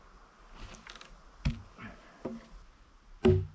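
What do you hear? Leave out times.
Sharp wooden knocks and thuds as a log and a hand tool bang against each other while the log is shifted into place: a few single hard knocks.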